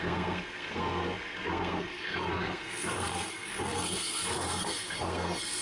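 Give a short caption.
Belt sander running with a steel crate hammer multi-tool pressed against the abrasive belt, grinding off rust and black paint.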